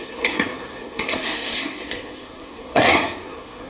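Spoon and bowl clinking: a few light clicks, then one loud clang about three seconds in that rings briefly.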